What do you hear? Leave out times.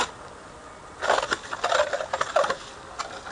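Hand ice auger (a Zhytomyr 130 mm) drilling through lake ice topped with overflow ice.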